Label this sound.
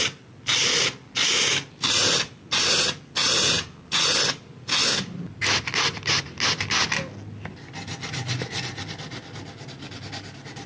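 spray can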